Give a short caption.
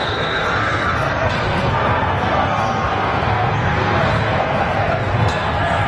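Basketball being dribbled and bouncing on a hardwood court, with sneakers squeaking on the floor and indistinct voices of players and onlookers, all echoing in a large gym.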